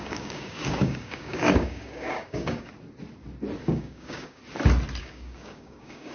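Bubble wrap and plastic packaging rustling and crinkling as they are handled and pulled off a boxed car stereo, with two louder bumps about one and a half and four and a half seconds in.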